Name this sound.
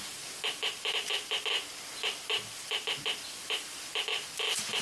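radiation counter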